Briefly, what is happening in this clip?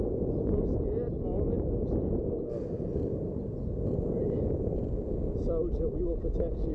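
Steady rushing wind buffeting the microphone of a camera on a moving e-bike, a dense low rumble that holds throughout.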